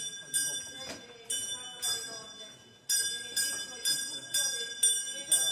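Bells ringing in a quick, even peal, struck about twice a second with a bright ringing, pausing briefly about halfway through. A murmur of voices lies beneath them.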